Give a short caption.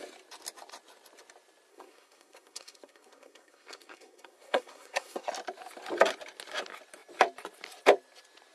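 Handling noise as a 15-inch woofer is fitted into a speaker cabinet: irregular faint taps, clicks and short scrapes of the driver's metal frame, screws and tools against the cabinet, with a few louder clusters along the way.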